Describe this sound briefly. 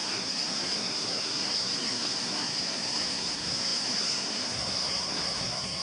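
A sailboat's engine running steadily under way, mixed with rushing water from a waterfall and a steady high hiss.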